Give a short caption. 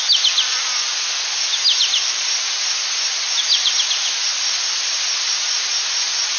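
Insects chirping and buzzing: a steady high-pitched drone with rapid cricket-like pulsing repeated throughout.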